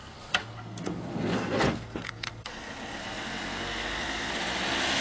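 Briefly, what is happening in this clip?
Fiat Doblò van's engine idling under scattered clicks and knocks.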